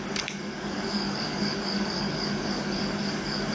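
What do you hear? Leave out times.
Sharp metal clicks from a Leatherman Super Tool 300 EOD multi-tool as it is unfolded and its saw blade opened and locked.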